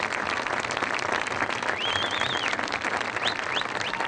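Stadium crowd applauding and cheering for a marching band, with a high wavering cheer about one and a half seconds in and two short rising whoops near the end. The sound cuts off abruptly just before the end.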